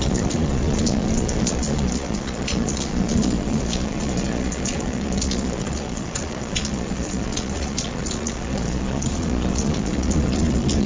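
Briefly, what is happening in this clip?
Steady rain falling on pavement, with close drips ticking throughout.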